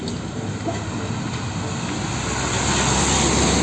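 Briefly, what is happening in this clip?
Isuzu fuel tanker truck driving past, engine running with tyre and road noise, growing gradually louder as it draws level.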